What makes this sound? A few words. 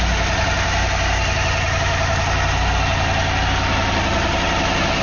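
motorcycle engine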